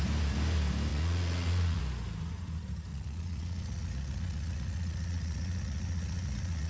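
1972 VW Beetle's air-cooled flat-four engine revving, then dropping back about two seconds in to a steady, even idle. It runs smooth with no misfire or backfire, its shaking cured by the ignition fixes.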